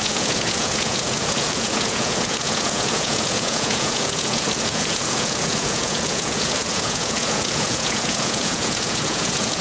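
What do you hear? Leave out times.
Heavy rain falling steadily, an even, dense hiss of downpour.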